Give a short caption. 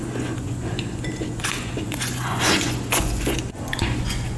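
Close-miked eating: repeated bites and chewing.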